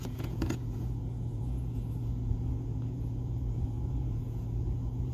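A steady low hum with a few faint clicks of a hard plastic Beyblade stadium being handled, some near the start and a sharper one near the end.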